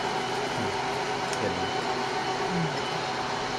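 Kaleido Sniper M10 coffee roaster's cooling-tray fan running, drawing air through freshly roasted beans: a steady rush of air with a faint steady whine.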